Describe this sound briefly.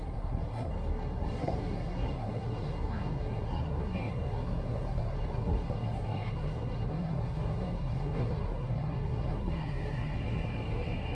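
Diesel engine of an SMRT MAN A95 double-decker bus idling steadily at a stop, heard from the upper deck inside the bus.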